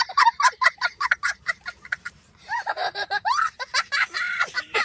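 A young child laughing excitedly in quick bursts, about five a second, then longer squealing sounds that bend up and down in pitch.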